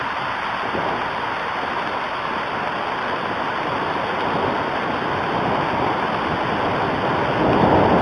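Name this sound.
rain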